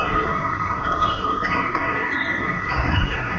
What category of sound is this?
Sound effects > Objects / House appliances